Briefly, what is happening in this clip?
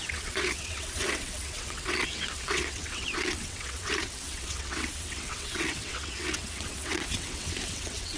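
Burchell's (plains) zebra grazing.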